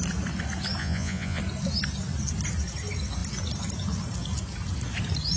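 A young bird peeping in short, high, rising chirps every second or so, over a steady low rumble, with small scattered clicks and patter.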